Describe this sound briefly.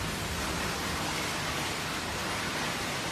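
Quartz sand processing machinery running: a loud, steady, even hiss with a rumble underneath.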